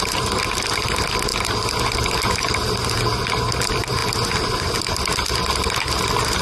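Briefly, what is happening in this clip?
Heavy rain pelting a car's roof and windshield, heard from inside the car as a dense patter of drops.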